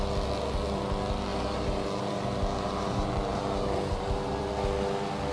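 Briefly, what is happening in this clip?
Briggs & Stratton Vanguard 16 hp V-twin petrol engine of a MARINA Raptor 800B tracked remote-controlled mower, running steadily while the mower cuts grass.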